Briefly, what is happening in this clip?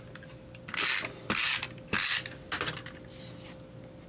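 Cardstock pieces being slid and shuffled across a paper layout by hand.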